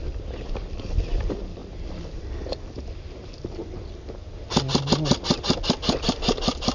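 Footsteps and gear rustling, then, about two-thirds of the way in, an airsoft rifle fires a rapid, evenly spaced string of shots on full auto, a sharp clatter that keeps going to the end.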